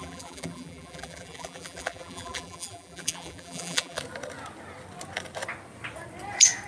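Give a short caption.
Lovebirds in a cage: scattered soft clicks and taps as a bird works its beak on the wooden nest box.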